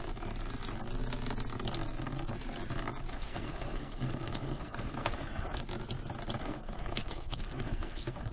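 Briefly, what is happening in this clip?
Water draining from a Noritz tankless water heater's neutralizer through a short hose into a plastic tub, many small irregular drips and splashes, over a low steady hum.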